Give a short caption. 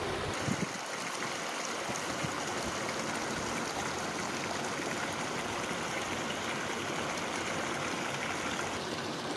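Mountain stream rushing and splashing over rocks, a steady rush of water.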